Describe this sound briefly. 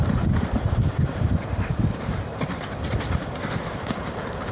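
Horse's hooves cantering on sand arena footing, a run of dull thuds.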